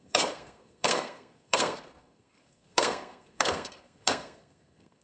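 Inner fork tube of a 2007 Honda Gold Wing GL1800 front fork being slide-hammered out of its slider: six sharp metal knocks as the tube's bushing hits the slider's bushing, each ringing briefly, stopping a little over four seconds in.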